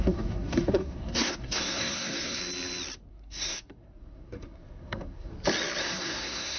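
Cordless drill-driver running twice in short runs of about a second and a half, each with a steady motor whine, driving out the two Torx screws that hold a truck's licence plate frame. Some clicks of the tool and frame being handled come first.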